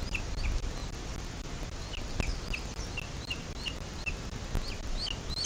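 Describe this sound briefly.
Birds chirping: runs of thin, high, quick chirps that come and go, over a low steady background rumble.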